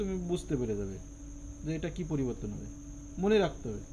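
A man's voice in short, drawn-out sounds with no clear words, one rising and falling near the end, over a steady high-pitched tone in the background.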